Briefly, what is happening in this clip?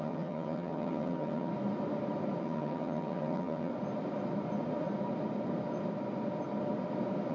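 Steady cabin noise of a Boeing 777-200 in cruise, heard inside the cabin by a window over the wing: the jet engines and rushing airflow blend into an even hum holding a few constant tones.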